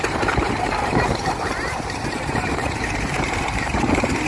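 JCB 3DX backhoe loader's diesel engine running steadily while the backhoe arm works the bucket through pond water.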